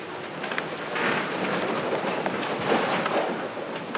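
Rustling and shuffling of a congregation settling into wooden pews, an even noisy haze with many small scattered knocks.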